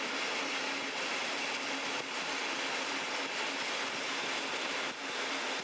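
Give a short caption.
DB Class 218 diesel-hydraulic locomotive working hard as it hauls its train up a steep gradient, heard close behind it from an open coach window.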